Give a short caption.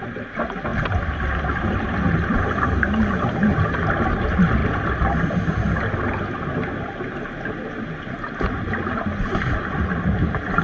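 Scuba breathing heard underwater: a steady rushing hiss from the regulator.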